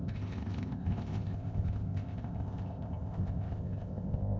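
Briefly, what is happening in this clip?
Steady low machine hum at one fixed pitch, with a few faint clicks.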